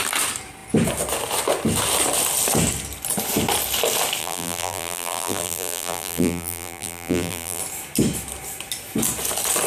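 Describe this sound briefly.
Slate pencils rattling and clinking against one another in bursts as a hand stirs and scoops through a box of them.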